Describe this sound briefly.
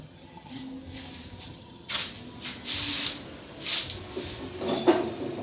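Tools and metal parts knocking and scraping as a mechanic works at a car's gearbox from underneath. There are a few separate clunks and scrapes.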